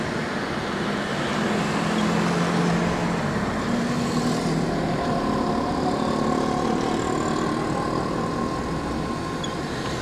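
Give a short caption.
Road traffic heard from inside a moving car: a steady engine and road hum.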